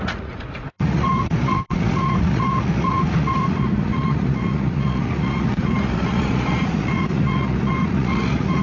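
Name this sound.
reversing beeper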